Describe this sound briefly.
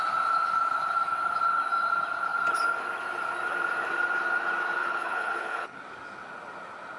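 LA Metro light rail train running along the track, with a steady high whine over the rolling rumble that rises slightly in pitch.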